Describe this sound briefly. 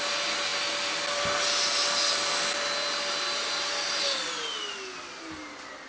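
A small electric appliance motor with a rush of air runs steadily with a whine.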